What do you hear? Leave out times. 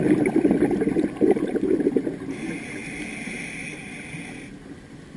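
Scuba diver breathing slowly through a regulator underwater.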